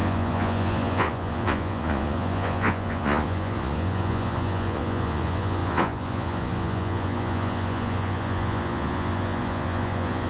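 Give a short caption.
Hitachi Zaxis 670 excavator's diesel engine running steadily under hydraulic load, its tone shifting as the boom and bucket work.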